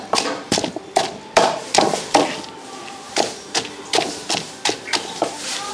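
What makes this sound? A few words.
mortar and pestle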